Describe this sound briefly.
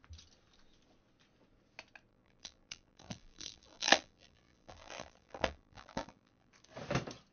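Cardboard trading-card box and its packaging being opened and handled by hand: irregular tearing, rustling and clicking of card stock and wrapping.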